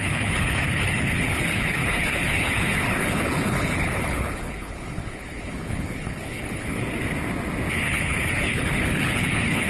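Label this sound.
wind noise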